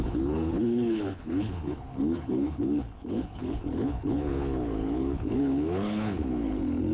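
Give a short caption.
Beta 300 RR two-stroke single-cylinder enduro motorcycle engine revving up and down under constantly changing throttle while trail riding. Its pitch rises and falls again and again, with a few brief drops in level as the throttle is chopped.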